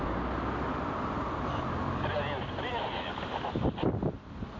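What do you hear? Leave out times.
Outdoor street ambience: steady traffic noise with indistinct voices in the background.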